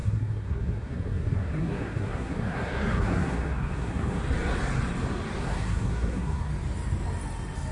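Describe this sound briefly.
Street traffic with small motorbike engines running.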